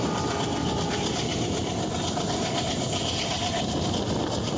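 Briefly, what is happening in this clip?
Train running along the track: a steady, loud noise of wheels on rail with a dense clatter and no break.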